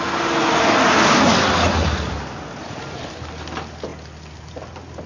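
A motor vehicle passes by. It grows louder to a peak about a second in, its pitch drops, and it fades away.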